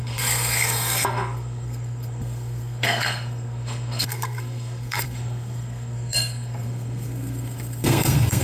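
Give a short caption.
Spoon and utensils clinking and tapping against a ceramic bowl while ground chicken is seasoned and mixed.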